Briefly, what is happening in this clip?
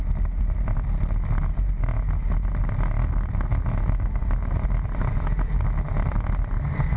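Pontiac Sunfire enduro race car's engine running hard under racing load, heard inside the cabin as a dense, loud, steady rumble mixed with road and wind noise.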